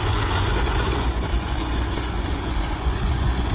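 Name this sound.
vehicle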